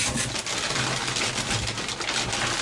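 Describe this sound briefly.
Brown packing paper crinkling and rustling in the hands as the box's contents are unwrapped.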